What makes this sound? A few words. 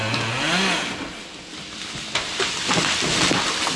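tree falling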